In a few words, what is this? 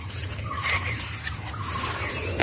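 bird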